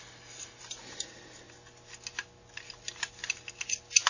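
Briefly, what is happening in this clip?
Irregular light metallic clicks and taps from a Carter AFB four-barrel carburetor being turned over and handled.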